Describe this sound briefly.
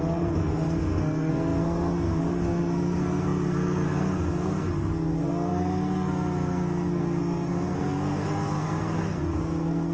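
Ski-Doo snowmobile's two-stroke engine running under way.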